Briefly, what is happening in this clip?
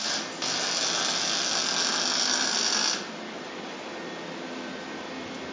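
Welding on the car's wheel-well sheet metal.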